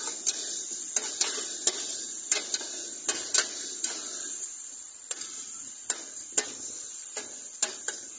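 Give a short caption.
Metal spatula scraping and clanking against a large shallow steel frying pan as noodles and vegetables are stir-fried, over a steady sizzle.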